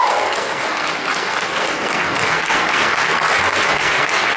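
Audience applauding: many people clapping at once in a dense, even patter.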